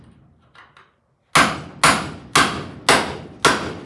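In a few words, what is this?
hammer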